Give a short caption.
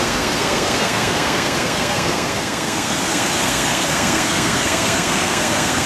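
Morkill River waterfalls and whitewater rushing steadily.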